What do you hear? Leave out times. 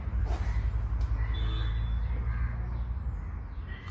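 Crows cawing repeatedly in short calls over a steady low rumble.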